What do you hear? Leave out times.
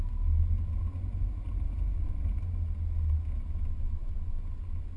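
4x4 driving over sand dunes, heard as a low rumble of wind buffeting a bonnet-mounted camera's microphone over the vehicle's running noise, swelling and easing in waves.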